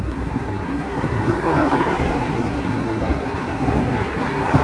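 Road traffic on a busy multi-lane city street: steady engine and tyre noise as cars drive past close by.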